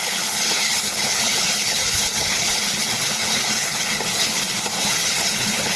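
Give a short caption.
Crabs frying in hot oil in an iron wok over a wood fire.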